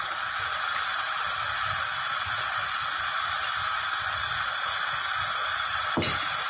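A pot of water with onion and carrot heating on the stove, giving a steady hiss as it comes up to the boil. One short knock near the end.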